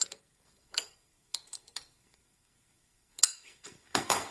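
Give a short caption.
Metal-on-metal clicks and clinks from a wrench and hands working the handwheel of a South Bend lathe tailstock.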